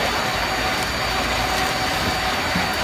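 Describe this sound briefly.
Steady background din of a busy night-market stall: indistinct crowd chatter over a constant low mechanical hum.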